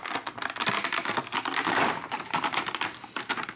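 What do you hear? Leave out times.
A Funko Pop cardboard window box and its clear plastic insert being handled and opened by hand: crinkling and rustling of plastic and cardboard in irregular bursts, with a few sharper snaps.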